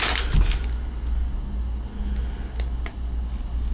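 A foil potato chip bag crinkling as it is handled, dense for about the first second and then only a few faint crackles over a steady low hum.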